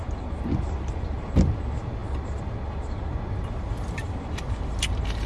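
Steady low rumble inside a car's cabin while a person drinks soda from a plastic bottle, with one sharp thump about one and a half seconds in and a few faint clicks later.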